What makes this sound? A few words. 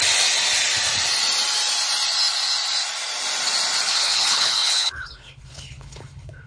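angle grinder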